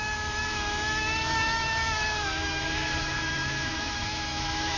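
Electric motors and rotors of a YUXIANG F09-S Coast Guard UH-60 scale RC helicopter whining steadily in flight, the pitch wavering and dipping slightly about halfway through. Under it is a low rumble of wind on the microphone.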